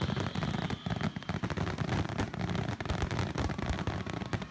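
Aerial fireworks bursting in a dense barrage, many overlapping bangs and crackles in quick succession. A steady high tone fades out about one and a half seconds in.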